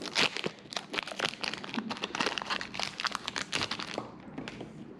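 Foil wrapper of a Pokémon trading-card booster pack crinkling as it is torn open and the cards are pulled out, stopping about four seconds in.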